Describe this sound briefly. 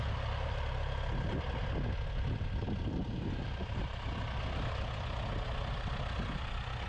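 John Deere 6410 tractor's diesel engine running steadily.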